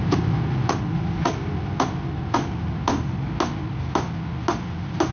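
Hammer blows on the hub of an old spoked wheel: about ten sharp metallic strikes, evenly spaced at roughly two a second, over a steady low rumble. The sound cuts out abruptly near the end.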